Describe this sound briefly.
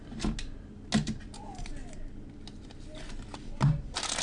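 Trading card pack wrapper being torn open and crinkled by hand.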